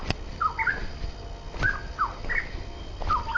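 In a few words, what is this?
animal call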